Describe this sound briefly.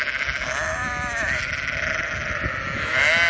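A large flock of sheep bleating: about five loud, wavering bleats from sheep close by stand out over a continuous chorus of other sheep calling.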